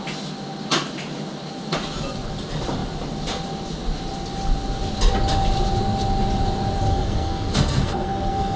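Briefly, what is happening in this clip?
Kitchen work noise: a steady rumble with a thin steady whine through most of it, and scattered clicks and knocks from handling noodles, pots and utensils.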